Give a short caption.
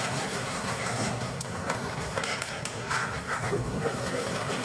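Tomatoes frying in spiced oil in an aluminium pan over a gas burner, sizzling as a metal spoon stirs them and scrapes and knocks against the pan, over a steady low hum.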